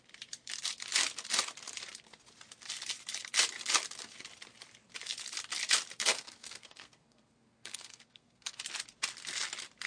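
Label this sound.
card pack wrapper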